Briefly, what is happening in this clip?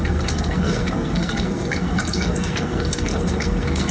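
Small dog lapping water from a bowl, a long run of quick, irregular wet tongue clicks. It is the heavy thirst of a dog on diuretics for congestive heart failure.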